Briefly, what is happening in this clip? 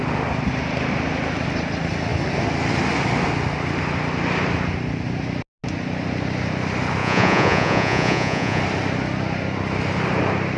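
Sea waves washing ashore in surges.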